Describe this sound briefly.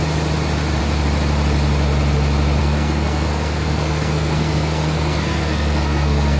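Large sawmill saw running steadily with a low mechanical hum as it cuts lengthwise through a trembesi (rain tree) log on the carriage.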